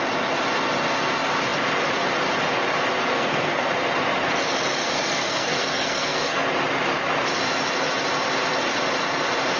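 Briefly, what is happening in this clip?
Colchester Master 2500 metal lathe running steadily, its tool cutting a round workpiece held in the chuck: a continuous hiss of the cut over the steady hum of the machine.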